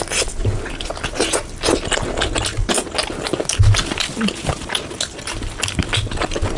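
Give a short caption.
Close-miked mouth sounds of a person eating luchi (deep-fried puffed flour bread) with curry by hand: irregular wet chewing, biting and crunching, with many sharp clicks.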